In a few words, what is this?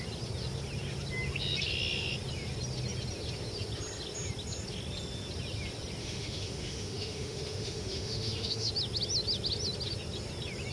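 songbird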